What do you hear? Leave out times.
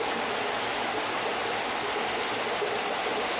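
Steady rushing and splashing of water from an aquarium's filter return, with a few faint clicks.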